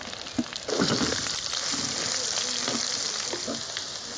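Chopped onions sizzling in hot coconut oil, the sizzle swelling about a second in as they hit the oil and then holding steady, while a wooden spatula stirs and scrapes them around the pot.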